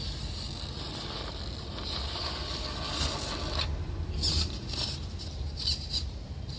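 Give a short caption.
Radio-controlled scale rock crawler creeping over rock: quiet scrabbling and scraping of its tyres.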